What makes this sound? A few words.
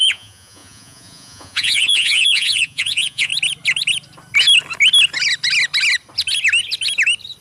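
bulbul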